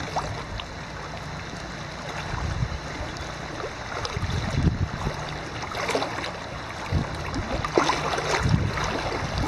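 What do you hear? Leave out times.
Shallow river running over a gravel and stone bed, a steady rushing wash, with wind buffeting the microphone in uneven low gusts.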